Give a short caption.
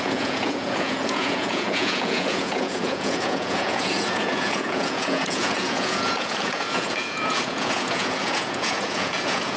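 Freight train passing close by, its boxcars and open-top hopper cars rattling and its wheels clicking over the rail joints in a fast, uneven run.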